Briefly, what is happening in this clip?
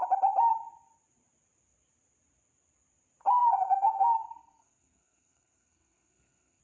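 Zebra dove (perkutut) cooing.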